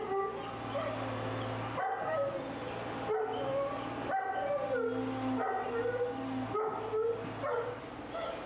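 Five-week-old Fila Brasileiro puppies yipping and whining: many short, high calls that rise and fall in pitch, one after another. A steady low hum runs underneath.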